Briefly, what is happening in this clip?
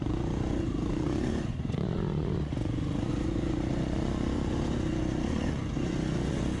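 Dirt bike engine running under the rider's changing throttle as it is ridden over a rough dirt trail.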